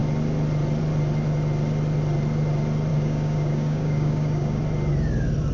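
Honda EU2000i inverter generator running fast just after being pull-started: a steady engine note with a high whine. About five seconds in, the engine speed and the whine start to drop.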